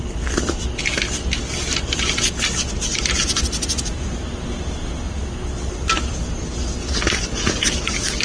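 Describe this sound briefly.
A dried block of pink baking soda crushed and crumbled between fingers, the powder crunching and rustling over a metal tray. The soft crackling comes in two spells.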